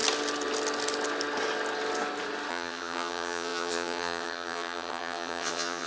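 Vertical slow (masticating) juicer running with a steady motor hum, while its auger grinds apple pieces with short, irregular crackling and crunching.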